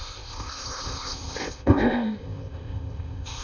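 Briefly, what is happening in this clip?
Bumblebee buzzing around anemone flowers, a wavering drone that comes and goes.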